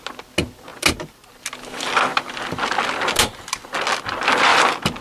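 Reflective radiant-barrier foil crinkling and crackling as it is handled and pressed against the trusses, with a few sharp snaps of a manual staple gun driving staples.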